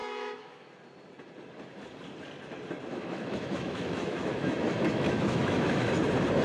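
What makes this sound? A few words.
freight train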